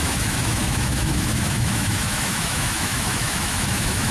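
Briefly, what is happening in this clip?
Thunderstorm: steady rain hiss.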